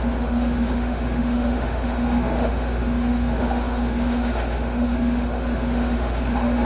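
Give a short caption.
Black permanent marker drawing strokes on paper, faint under a steady background hum.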